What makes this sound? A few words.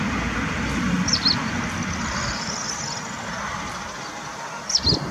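outdoor ambience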